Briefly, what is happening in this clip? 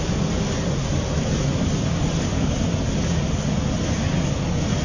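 Rice milling machine running, hulling paddy into rice: a loud, steady mechanical noise with a low hum and no breaks.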